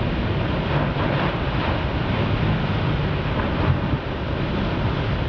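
Wind rushing over the microphone and heavy surf breaking: a loud, steady roar of noise.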